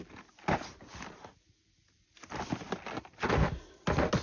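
Cardboard boxes of chocolates knocking and being set down inside a large cardboard shipping box: a sharp knock about a second in, then some shuffling and two louder thuds near the end.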